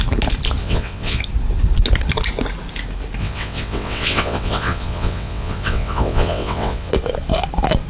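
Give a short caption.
Close-miked wet mouth sounds of licking and sucking on a hard candy cane: irregular lip smacks and sticky clicks, with no steady rhythm.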